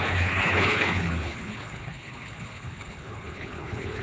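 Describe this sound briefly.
A motor vehicle passing.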